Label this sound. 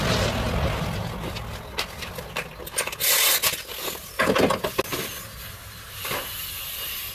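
angle grinder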